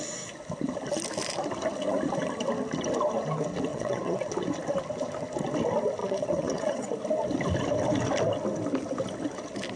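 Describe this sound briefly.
Underwater sound of a scuba diver's breathing through the regulator: exhaled bubbles gurgling and churning most of the time, broken by four short hisses as a breath is drawn in.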